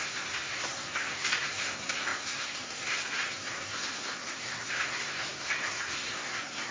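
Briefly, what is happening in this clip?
Steady rain falling, with many separate drops ticking on surfaces.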